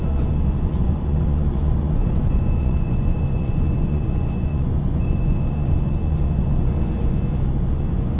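Steady drone of a Freightliner truck's engine and tyres at highway speed, heard inside the cab, with even low tones and no change in pitch.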